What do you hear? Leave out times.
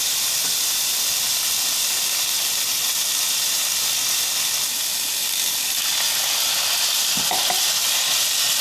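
Sliced onions sizzling steadily in a frying pan as the water cooks off.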